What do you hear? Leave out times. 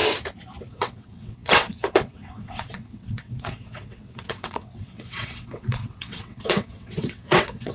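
Plastic parts of a Hoover vacuum cleaner clicking and knocking as they are handled and fitted back together after the filter cleaning.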